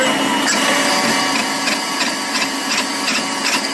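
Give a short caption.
CNC lathe live tooling drilling and end-milling a white plastic bar under coolant spray: steady machining noise with a faint hum and scattered clicks.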